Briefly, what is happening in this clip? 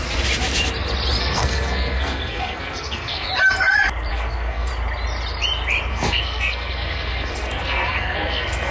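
Rural yard ambience: songbirds chirping on and off.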